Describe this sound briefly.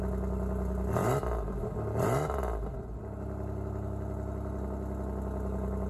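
Pontiac Fiero's 140-horsepower V6 idling after a cold start.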